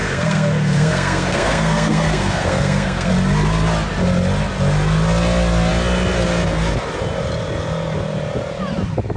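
Polaris RZR side-by-side's engine revving up and down under heavy load as it climbs over rocks, with a few sharp knocks about one to one and a half seconds in. The revving drops off about six and a half seconds in, leaving a quieter engine.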